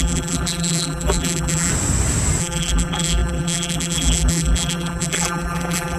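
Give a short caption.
Outdoor ambience: a steady high-pitched insect drone over a low rumble.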